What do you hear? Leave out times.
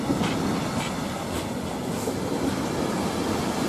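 A train running past on the rails, a continuous rumble of wheels with clickety-clack and a few brief faint wheel squeals.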